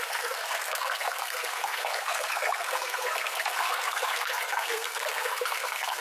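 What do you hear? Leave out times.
Stream water flowing over stones, a steady babbling that never lets up.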